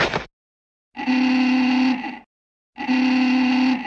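Two identical blasts of a steady, horn-like tone, each about a second and a quarter long, with a short gap between them. Before them, the tail of a loud sweep falling in pitch cuts off about half a second in.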